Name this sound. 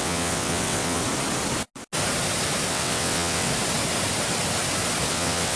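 waterfall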